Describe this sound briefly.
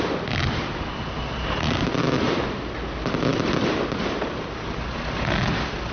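Fireworks going off.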